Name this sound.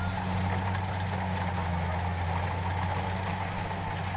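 engine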